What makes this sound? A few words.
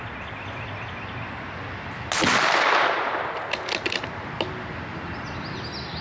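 rifle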